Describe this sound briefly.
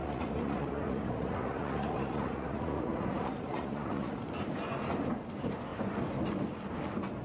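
Botchan Ressha replica steam-style tram riding on street track.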